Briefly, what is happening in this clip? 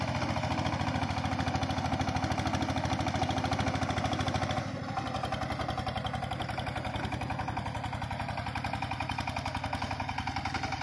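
Kirloskar power tiller's single-cylinder diesel engine running steadily under load while its cage wheels churn through deep paddy mud.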